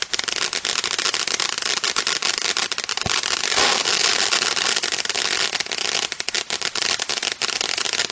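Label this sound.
firework fountain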